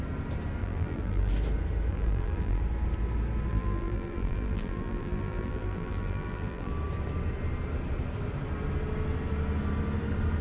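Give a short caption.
Mercedes-Benz OC500LE CNG bus on the move: a steady low drone from its compressed-natural-gas drivetrain, with several whining tones that rise and fall again and again as it speeds up and slows. A few faint clicks sound now and then.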